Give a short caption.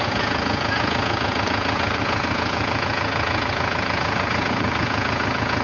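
Mahindra diesel tractor engines running steadily.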